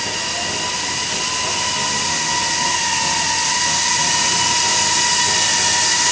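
GEPRC Cinelog25 cinewhoop FPV drone in flight: its motors and ducted propellers make a steady high whine over a rushing hiss, growing slowly louder. A man's voice starts near the end.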